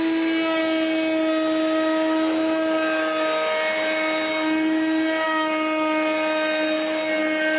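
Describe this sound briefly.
Table-mounted router running at full speed with a steady high whine.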